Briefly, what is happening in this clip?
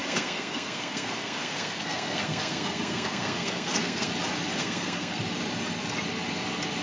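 John Deere 6820 tractor's six-cylinder diesel engine running steadily under load while pulling a Knights triple press over ploughed land, heard from inside the cab.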